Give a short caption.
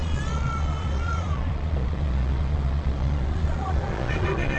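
Steady road-traffic rumble on a busy city bridge, with people's voices.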